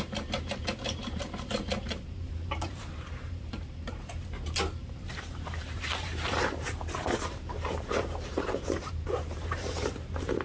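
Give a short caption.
Domestic sewing machine stitching in two short runs.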